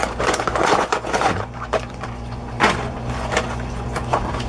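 A cardboard box of minifigures being opened and its clear plastic tray pulled out: crackling and crinkling of cardboard and stiff plastic packaging, busiest in the first second and a half, with another burst of crackles about three seconds in.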